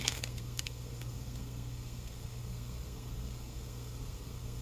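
Small plastic bag of brass screws crinkling, with the screws clicking a few times in the first second as it is handled against a magnet. After that, only a steady low mains hum.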